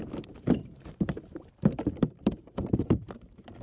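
Irregular knocks, clicks and rattles as a freshly landed bluefish is handled and unhooked aboard a kayak.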